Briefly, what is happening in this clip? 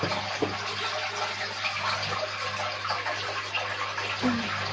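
Steady rush of running water from a tap.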